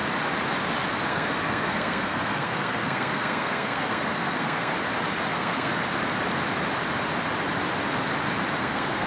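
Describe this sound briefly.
A steady, even rushing hiss of open-air ambience.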